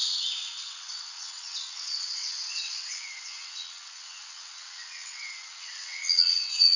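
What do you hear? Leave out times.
Songbirds singing.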